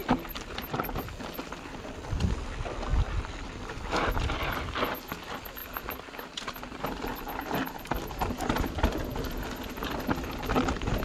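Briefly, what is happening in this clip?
Mountain bike descending a rocky dirt trail.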